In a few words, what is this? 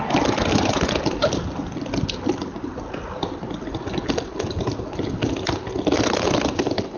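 bicycle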